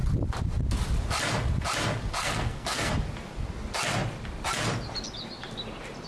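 Airsoft rifle firing six sharp single shots: four about half a second apart from just under one and a half seconds in, then two more around three and a half and four and a half seconds in. Wind rumbles on the microphone through the first half.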